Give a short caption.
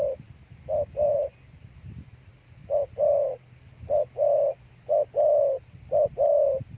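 Spotted dove cooing.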